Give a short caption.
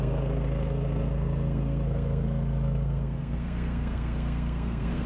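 Two-stage gas snowblower's engine running steadily.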